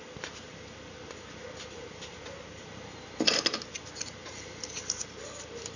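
Light clicks and handling of small hard plastic parts as the two halves of a Streamlight TLR-6 laser housing are fitted and snapped together around a Glock 26's trigger guard. A louder brief rustle comes about three seconds in, followed by a quicker run of clicks.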